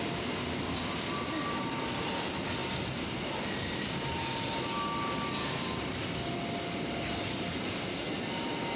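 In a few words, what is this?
freight train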